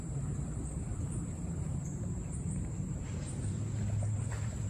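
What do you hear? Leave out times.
Outdoor summer ambience.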